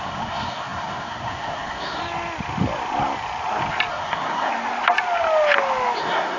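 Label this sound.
electric ducted fan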